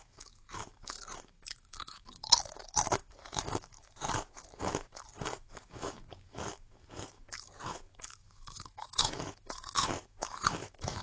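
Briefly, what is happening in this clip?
Close-miked crunching and chewing of small, hard churro snack pieces, a steady run of crisp crunches with a few sharper, louder bites standing out.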